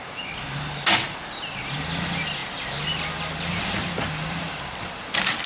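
Dodge pickup truck engine revving in surges as the truck pulls on a tree stump, with one sharp crack about a second in and a quick cluster of sharp clicks near the end.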